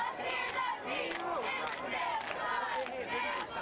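Football spectators in the stands yelling and shouting as a play starts, many voices overlapping, with frequent sharp clap-like knocks mixed in.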